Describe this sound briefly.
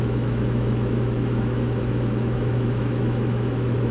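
Steady low hum with a faint hiss under it, unchanging throughout; the milk being poured into the spoon makes no sound that stands out.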